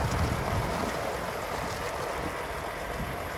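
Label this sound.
truck engine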